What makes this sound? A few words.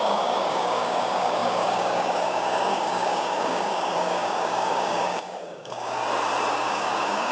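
hair dryer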